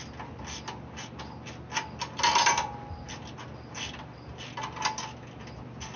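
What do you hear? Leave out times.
A hand wrench working a muffler bracket bolt on a riding mower: irregular metallic clicks and clinks.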